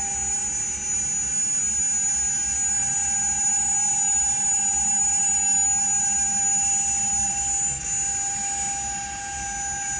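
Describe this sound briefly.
Spindles of a multi-spindle CNC wood router running at speed with a steady high-pitched whine while the bit carves a pattern into a wooden door panel. The pitch wavers slightly a few times as the cut changes.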